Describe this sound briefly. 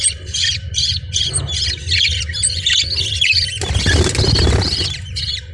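Budgerigars chirping and squawking in short, high, rapid calls.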